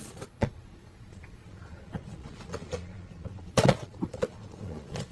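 A small blade slicing the packing tape on a cardboard shipping box and the cardboard being handled: scattered scrapes and clicks, with louder crackling strokes about three and a half seconds in and again near the end.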